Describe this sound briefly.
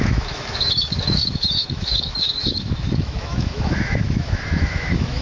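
Outdoor wind buffeting the microphone in gusts, with birds calling.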